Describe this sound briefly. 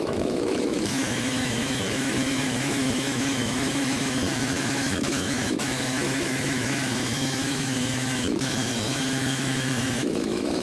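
Ported Echo 590 chainsaw with a 42-inch bar running at a steady pitch through a milling cut in white oak.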